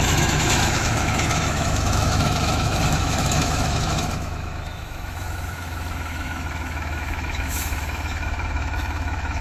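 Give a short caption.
Tractor engine running as it drives a front-mounted BCS reaper binder through standing wheat, loud and steady while close.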